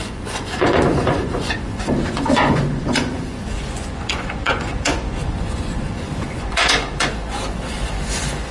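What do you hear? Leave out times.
Scattered light clicks and knocks of cable connectors being plugged in and parts handled inside a steel electrical cabinet.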